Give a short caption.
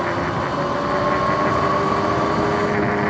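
Sur-Ron Light Bee X electric dirt bike under way: the motor and freshly replaced chain drive whine, the pitch rising and falling as the speed changes.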